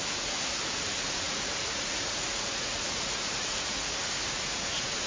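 Steady, even hiss of the recording's background noise, with no other sound standing out.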